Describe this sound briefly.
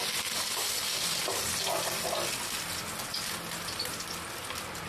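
Fish steak frying in oil in a hot pan.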